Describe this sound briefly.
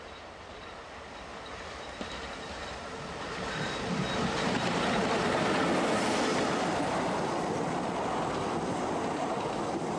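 Mariazellerbahn class 1099 electric locomotive pulling a narrow-gauge passenger train, running with a steady whine and hum over the wheel noise.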